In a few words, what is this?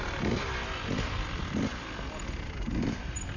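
motorcycle engine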